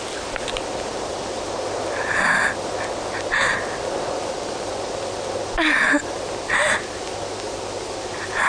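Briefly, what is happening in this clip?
A woman crying.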